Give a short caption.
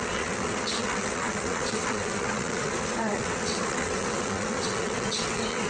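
Steady buzzing hum of a large honey bee swarm, many bees in the air at once as the swarm is shaken and brushed off a tree into a hive box.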